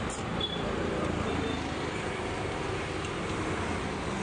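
Steady roadside background noise: traffic running by, with faint chatter of voices.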